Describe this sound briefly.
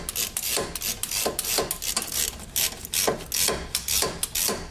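Hand ratchet clicking in quick, uneven runs as it backs out a loosened front brake caliper guide bolt on a 2013 Hyundai Sonata.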